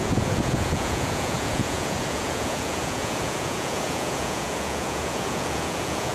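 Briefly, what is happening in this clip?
Loud, steady rushing hiss with no tones, like wind noise on a microphone.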